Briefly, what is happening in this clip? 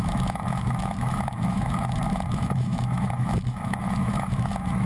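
Loud, steady wind rumble buffeting the microphone of a bike-mounted action camera riding at race speed in a bunch of road cyclists.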